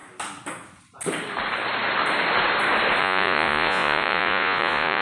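Table tennis ball hit back and forth: about four quick clicks off paddles and table. About a second in, a loud, steady rushing noise takes over and drowns everything.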